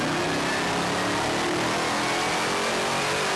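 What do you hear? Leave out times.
Modified HSV GTS's supercharged 6.2-litre LSA V8, with a big camshaft and an aftermarket exhaust, making a dyno pull.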